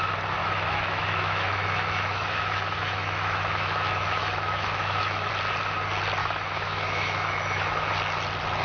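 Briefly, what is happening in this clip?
Light military helicopters flying low, their engines and rotors running steadily.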